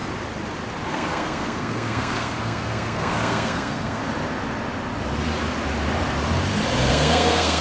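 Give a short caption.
A motor vehicle's engine.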